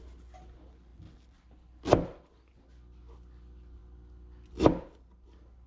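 Cleaver chopping through pineapple onto a plastic cutting board: two sharp chops about three seconds apart.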